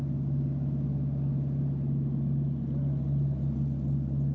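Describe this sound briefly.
Q Boat's engine running.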